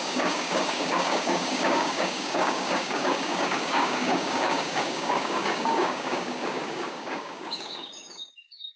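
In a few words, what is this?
steam locomotive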